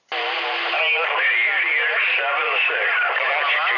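A distant station's voice coming in over a CB radio's speaker, thin and mixed with static. The reply is barely intelligible. It cuts in about a third of a second in, after a click.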